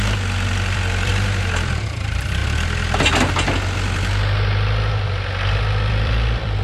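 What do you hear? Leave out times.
1989 Case 580K backhoe's four-cylinder diesel engine running as the machine pushes deep snow with its front loader bucket, the engine note shifting as it works, with a few sharp clunks along the way.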